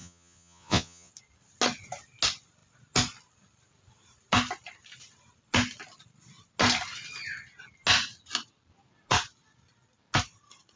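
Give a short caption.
Hoe blade chopping into packed earth.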